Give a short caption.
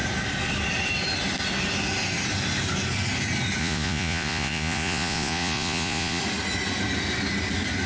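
Double-stack container well cars of a Union Pacific intermodal freight train rolling past close by: a steady rumble of steel wheels on rail.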